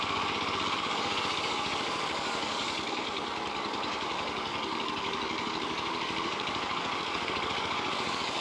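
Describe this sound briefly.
A walking tractor's single-cylinder diesel engine runs steadily under load, driving a table-mounted circular saw that rips a log lengthwise. The engine's running and the blade's cutting noise blend into one loud, continuous din.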